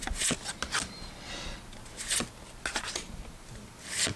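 Pokémon trading cards being flipped through by hand, one card at a time: six or seven short, crisp flicks and slaps of card stock, spaced irregularly.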